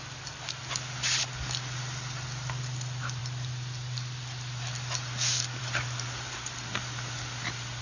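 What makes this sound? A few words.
dog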